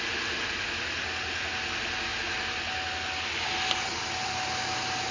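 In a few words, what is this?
diesel engine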